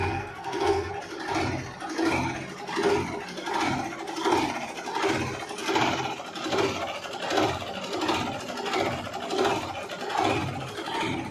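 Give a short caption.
Belarus 520 tractor's four-cylinder diesel engine idling, heard close at the open engine bay.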